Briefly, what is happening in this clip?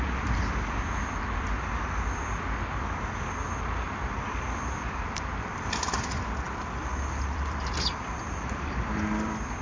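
Night outdoor ambience by a pond: a steady hiss with a low rumble that swells and fades.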